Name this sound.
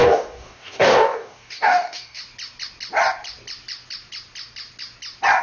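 dog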